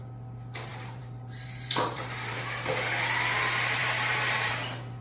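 FTC competition robot's electric drive motors whirring as it drives itself across the field carrying a wobble goal, with a sharp knock about one and a half seconds in and a faint motor whine that rises in pitch. The whirring grows louder a second later and fades near the end.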